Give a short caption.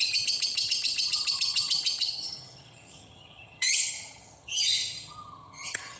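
Lovebird singing its long 'ngekek': a very fast, high chattering trill.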